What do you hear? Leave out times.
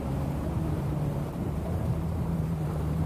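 Jeep's 4.0-litre inline-six engine running steadily under load while the tyres churn through river water, throwing up spray.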